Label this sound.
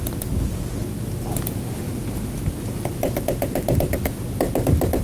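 computer clicks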